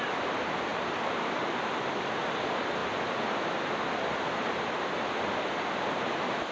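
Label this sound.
river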